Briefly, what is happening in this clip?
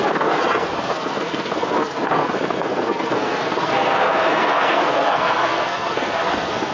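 Westland Sea King helicopter flying past: steady, continuous rotor and twin turboshaft engine noise, with a faint whine running through it.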